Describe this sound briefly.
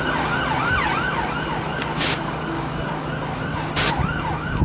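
A siren wailing, its pitch sweeping up and down over a steady hum.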